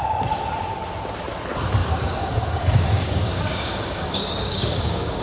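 Basketball bouncing and players' feet thudding on an indoor hardwood court. A long steady tone sounds just after the start and holds for about a second and a half.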